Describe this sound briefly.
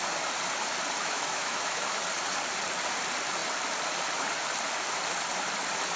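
A small stream running over rocks: a steady, even rush of water that does not change.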